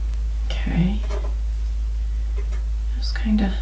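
A woman speaking softly under her breath, in two short bursts, about a second in and near the end, over a steady low hum.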